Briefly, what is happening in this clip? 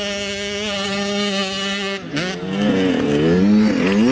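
Dirt bike engine at high revs.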